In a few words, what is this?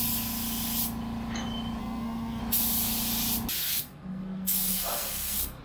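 spray gun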